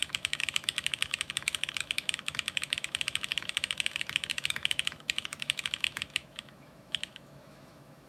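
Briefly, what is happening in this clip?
Fast typing on a mechanical keyboard with a ceramic housing.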